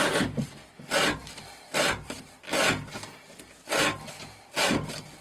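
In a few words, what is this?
knife whittling wood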